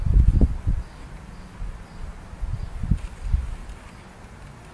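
Outdoor insects chirping steadily, with irregular low rumbling bumps on the microphone, loudest in the first second and again around three seconds in.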